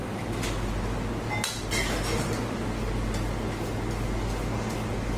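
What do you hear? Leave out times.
Kitchen clatter: a few sharp clinks and knocks of dishes and utensils.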